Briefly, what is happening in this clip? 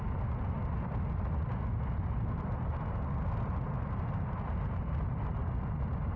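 Motorbike engine running steadily under way, recorded raw without wind noise.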